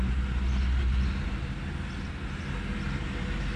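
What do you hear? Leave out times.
Outdoor background noise.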